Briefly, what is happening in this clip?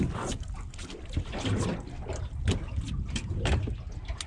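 Irregular knocks and thuds aboard a small boat, over a low rumble of wind on the microphone and water around the hull.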